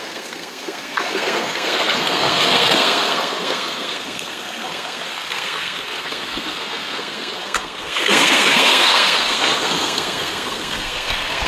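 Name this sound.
ocean waves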